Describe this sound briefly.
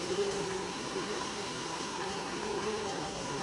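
CNC milling machine cutting a pocket with an end mill under flood coolant on a traditional 2.5D racetrack toolpath: a steady cutting tone over a hiss of spraying coolant.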